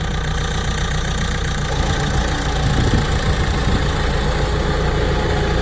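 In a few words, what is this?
tractor engine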